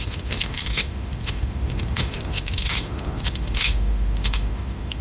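Bimetallic £2 coins clinking against each other as they are slid one by one off a stack held in the hand: an irregular scatter of sharp metallic clicks, some in quick little clusters.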